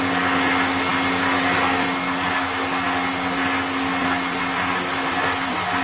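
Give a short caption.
Electric stand mixer running at speed 2, mixing flour for pizza dough, with a steady, even motor hum.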